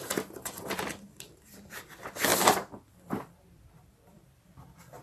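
Paper sleeve and insert rustling as a vinyl LP is handled and slid out, with light clicks and one louder swish of paper nearly two and a half seconds in.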